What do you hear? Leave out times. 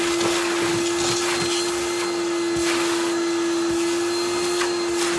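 Numatic Henry cylinder vacuum cleaner running steadily with a constant pitched hum as its floor tool is pushed over a rug. Frequent small clicks and rattles run through it as crushed crisp crumbs are drawn up the hose.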